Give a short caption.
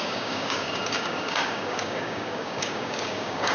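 Supermarket ambience: a steady background hum with irregular sharp clicks and light clatters, about a dozen in all.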